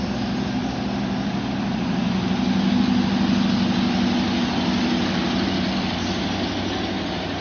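An engine running steadily nearby, a low hum that swells about two and a half seconds in and then slowly fades.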